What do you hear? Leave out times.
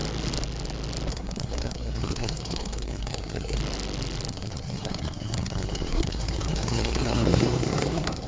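Motorcycle engine running steadily at cruising speed, with wind buffeting the microphone and tyre rumble on a concrete road.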